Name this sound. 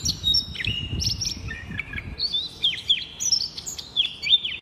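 robin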